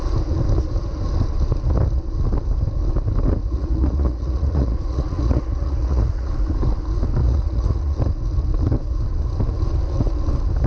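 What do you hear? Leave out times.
Steady wind rush buffeting a bike-mounted action camera's microphone as a road bicycle rides at speed.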